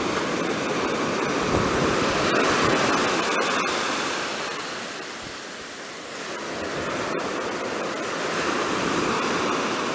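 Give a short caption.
Ocean surf breaking and washing up a sandy beach.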